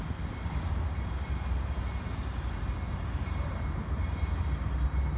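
Twin GE P42DC diesel locomotives pulling a passenger train slowly out of the yard, giving a steady low engine rumble with no horn.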